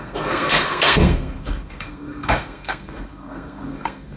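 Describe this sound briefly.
Plastic access cover on the underside of an HP G42 laptop being pressed into place by hand, its clips snapping in with a series of sharp clicks, about seven over the stretch.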